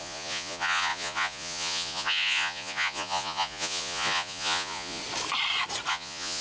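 A person eating roast turkey and panting loudly through a wide-open mouth, several hard breaths with wet chewing and lip-smacking clicks between them.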